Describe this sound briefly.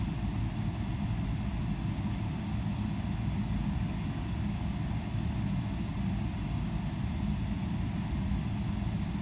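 Steady low rumble of engine and air noise heard inside the cabin of a Boeing 777-300ER as it taxis, its GE90 engines at low thrust.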